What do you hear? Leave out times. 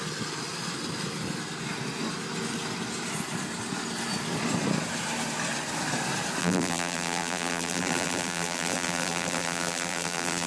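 Tractor engine and Hesston small square baler running steadily while baling oat hay.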